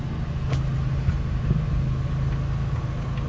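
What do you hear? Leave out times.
A steady low mechanical hum, with a handful of light, sharp metallic clicks, about five, as a hex key works the bolts of a cable-actuated hydraulic disc brake caliper.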